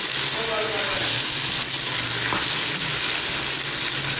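Chickpeas in an oily onion-tomato masala with fresh yogurt, sizzling in a frying pan as a wooden spatula stirs them. A single light knock of the spatula against the pan comes about two and a half seconds in.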